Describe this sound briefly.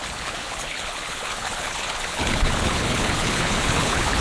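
A faint, even rushing hiss like running water or rain, slowly swelling louder.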